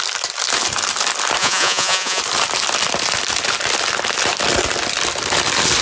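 Clear plastic bag holding packets of diamond-painting drills crinkling as it is picked up and handled, a continuous stream of small crackles.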